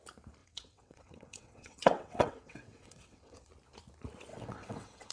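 Several people chewing and biting into fried food, with scattered small clicks of chopsticks and forks against plates. The loudest moment comes a little after one and a half seconds in.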